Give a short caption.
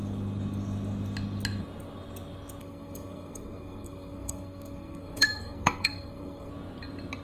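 Ceramic spoon clinking against a ceramic coffee cup: a few light clinks.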